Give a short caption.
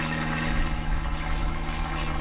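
Boeing 787-9 jet engines whining steadily as the airliner taxis.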